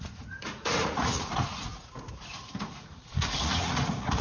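Irregular knocks and bangs mixed with scraping and rustling, with no steady motor tone.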